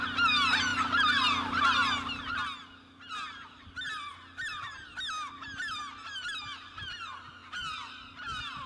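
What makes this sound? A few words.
birds, outboard motor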